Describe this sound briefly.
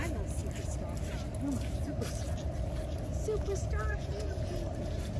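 Steady low outdoor rumble with faint voices of people talking in the background.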